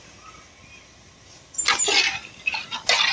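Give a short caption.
Birds chirping in the background, with several brief rustles and knocks of handling close by.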